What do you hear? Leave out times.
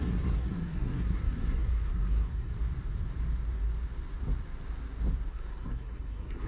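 Car driving on wet city streets in heavy rain, heard from inside the car: a steady low road rumble with swells of wet-tyre hiss several times.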